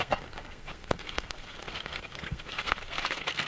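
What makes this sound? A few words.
packaging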